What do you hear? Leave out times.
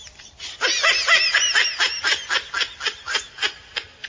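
High-pitched giggling laughter.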